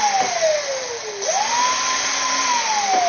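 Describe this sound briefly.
Angle grinder running against a welded steel piece, with a high whine that dips briefly as the disc bears on the metal. It is switched off and restarted several times.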